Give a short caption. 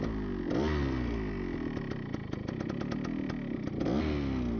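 1975 Yamaha DT175's single-cylinder two-stroke engine on a cold start: a few faint clicks.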